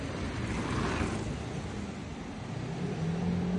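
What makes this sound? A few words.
vehicle engine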